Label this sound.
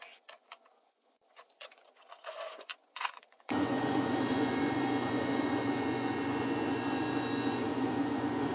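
table saw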